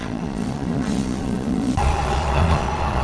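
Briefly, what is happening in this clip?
Sanriku Railway diesel railcar standing with its engine idling, a steady low hum.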